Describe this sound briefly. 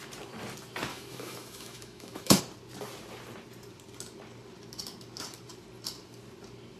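School supplies being handled and packed: scattered light clicks, taps and rustles.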